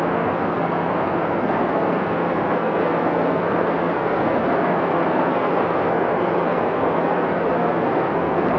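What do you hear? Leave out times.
Light aircraft in steady level cruise: the constant drone of its engine and propeller under a heavy rush of wind over the microphone, with one low steady hum that does not change.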